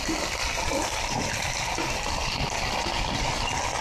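Chicken pieces with red pepper and onion frying in oil in a pan: a steady sizzle with scattered small pops.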